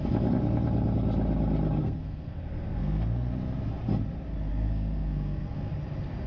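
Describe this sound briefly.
Straight-piped Kenworth C500's Cummins diesel engine running, heard from inside the cab.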